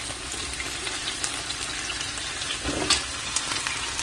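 Sausage and rice-cake skewers frying in red sauce in a square nonstick pan on a gas burner: a steady sizzle with scattered small crackles, a little louder about three seconds in.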